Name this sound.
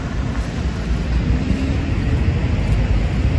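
traffic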